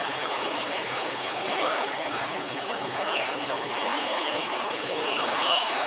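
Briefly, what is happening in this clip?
Five-axis CNC machining center's spindle milling a car-shaped model: a steady rushing cutting noise with several high, steady whining tones over a low hum. A few short, high chirps come through as the cutter bites.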